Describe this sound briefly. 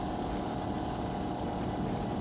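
Steady engine and road drone heard from inside a moving vehicle, with a continuous whine that holds nearly the same pitch throughout.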